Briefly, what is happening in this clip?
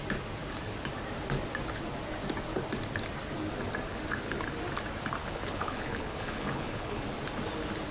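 A plastic spoon stirring thick yogurt mixed with ground lentils in a glass bowl, with faint wet squelching and occasional light ticks.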